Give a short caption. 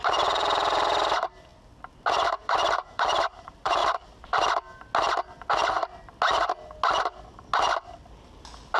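Airsoft rifle firing close to the microphone in bursts with a buzzing rattle.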